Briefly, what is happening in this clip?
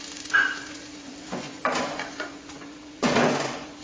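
Spoon and steel utensils scraping and knocking against a nonstick kadai and a stainless-steel mixer-grinder jar as the roasted coconut masala and soaked poppy seeds go into the jar: a string of sharp scrapes and clinks.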